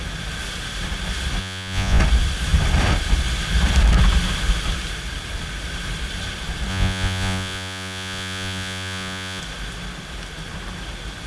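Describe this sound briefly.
Hurricane wind gusting over steady rain.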